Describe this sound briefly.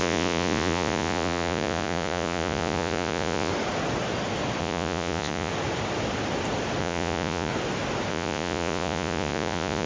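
Steady rush of flowing river current, an even noise without a break, with a few faint ticks.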